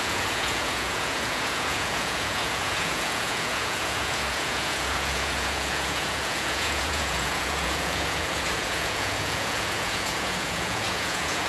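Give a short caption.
Steady rushing noise, even and unchanging throughout, with nothing standing out above it.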